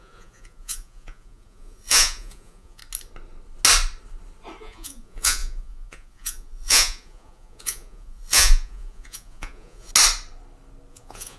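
A mallet striking a brass Master Lock M176 combination padlock held in the hand: six sharp knocks, evenly spaced about a second and a half apart. The lock is being rapped to jar it open.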